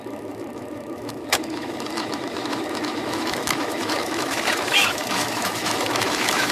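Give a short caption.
Riding noise picked up by a bicycle-mounted camera: steady road and wind rush with rattling and frequent sharp clicks from the bike and mount.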